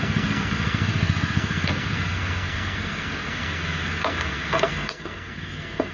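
Metal tongs and a small pan clinking as they are picked up and handled at a gas stove: several sharp clinks, the loudest between about three and a half and four and a half seconds in, over a steady low rumble that drops away after the last clink.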